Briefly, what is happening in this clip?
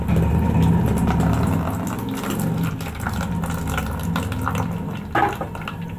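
Thick, freshly blended bitter gourd juice pouring from a blender jar through a plastic strainer and trickling into a plastic bowl.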